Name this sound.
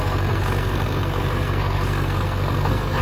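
diesel engine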